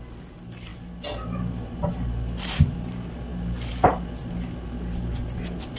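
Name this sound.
dough handling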